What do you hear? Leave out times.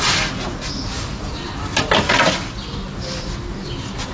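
Kitchen clatter over a steady background.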